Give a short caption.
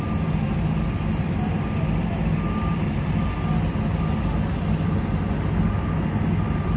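Heavy diesel vehicles running with a steady low rumble.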